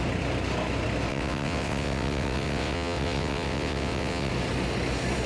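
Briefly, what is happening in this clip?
Sonalika tractor's diesel engine running steadily while its hydraulics move the crane boom and lower the post-hole auger.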